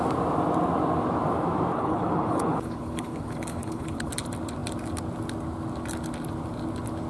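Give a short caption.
Cat eating pieces of cat food from a plastic tray: a scatter of small sharp crunching clicks over a steady low hum.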